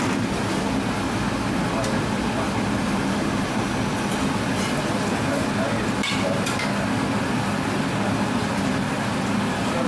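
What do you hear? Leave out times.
Steady low hum and hiss of a commercial kitchen, with a gas burner going and faint voices in the background.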